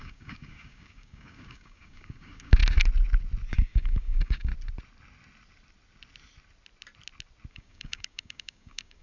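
Loud rumbling and rubbing on a head-worn microphone for about two seconds, then a quick run of light ticks as fishing tackle is handled.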